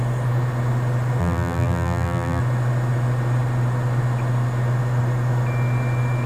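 Steady low hum from bench equipment, with one short high beep from the multimeter about five and a half seconds in as its probe tests the board.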